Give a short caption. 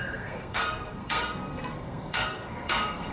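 Five sharp metallic clanks, each with a brief ring.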